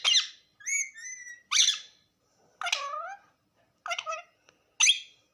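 Pet green parakeet giving a string of about ten short squawks and whistled chirps with brief gaps between them, several sliding down in pitch.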